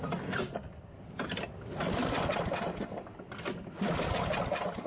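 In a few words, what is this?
lawn mower engine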